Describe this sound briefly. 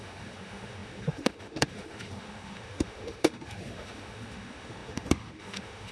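Small hammer tapping small nails through new leather into the wooden paddle of a fireplace bellows: sharp irregular taps, often two or three in quick succession, over a steady background hiss.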